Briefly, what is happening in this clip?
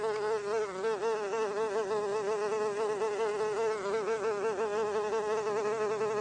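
Housefly buzzing in flight.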